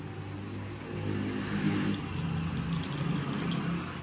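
A motor vehicle engine passing, growing louder about a second in and fading near the end.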